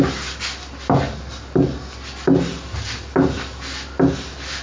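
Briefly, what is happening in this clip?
Wooden rolling pin rolling out paratha dough on a stone countertop.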